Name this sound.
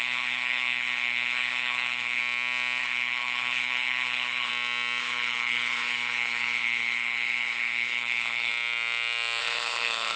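model airplane engine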